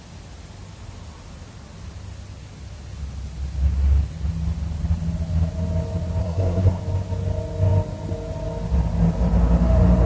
Soundscapes > Indoors
ANVSN0006 AMBIANCE. TRAIN IN THE DISTANCE.
Noche. Interior: departamento en la ciudad. Tren en la distancia. Bocina de tren en la distancia. Algún auto pasa. Tranquilo. Grabado con un Moto g32 Producido en Tucumán, Argentina, en 2025 Night. Interior: apartment in the city. Train in the distance. Train horn in the distance. A car passes by. Quiet. Recorded on a Moto g32